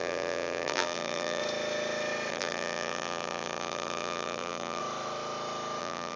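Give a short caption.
Small gas engine running steadily on a log splitter as wood is split into wedges.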